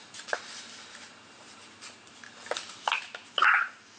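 Hands handling packaging: a few short knocks and rustles, the loudest a brief crinkle about three and a half seconds in.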